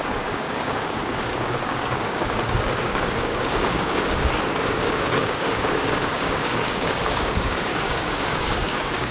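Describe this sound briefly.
Heavy rain falling on a wet paved road and its surroundings: a steady, even hiss of downpour.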